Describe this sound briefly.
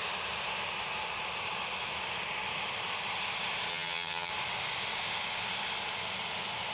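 Dassault Falcon 7X's three Pratt & Whitney Canada PW307A turbofans running steadily at low power as the trijet taxis, a continuous jet noise with a thin high turbine whine.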